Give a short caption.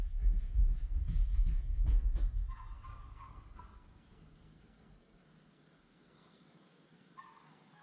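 A hand-pumped garden sprayer being pumped up.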